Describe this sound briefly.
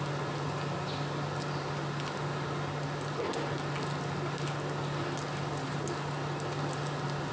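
Ceramic spoon stirring thick puto batter in a ceramic bowl.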